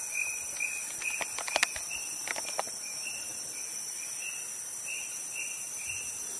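Tropical forest insect chorus: a steady high-pitched insect drone with a regular chirp repeating two or three times a second. A few sharp clicks come about two seconds in, and the sound cuts off abruptly just before the end.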